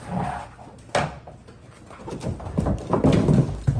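Rustling of plastic wrapping and cardboard, with knocks and rattles of a mower's metal-framed grass bag being pulled out of its shipping box. The handling gets busier and louder in the last second and a half.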